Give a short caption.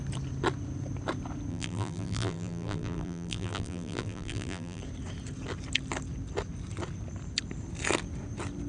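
A person biting and chewing crunchy food close to the microphone: many sharp, irregular crunches throughout.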